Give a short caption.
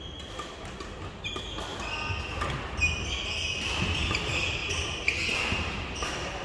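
Badminton play on an indoor court: sharp racket hits and footfalls, with shoes squeaking on the court floor.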